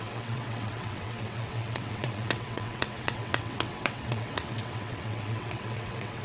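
A quick run of about a dozen sharp plastic clicks, three to four a second, as a pink plastic toy hairbrush is picked up and handled, over a steady low hum and hiss.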